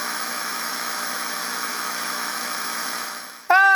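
Steady noise and hum with several steady tones, fading out about three and a half seconds in. Then, just before the end, a person's voice calls out loudly on one held note.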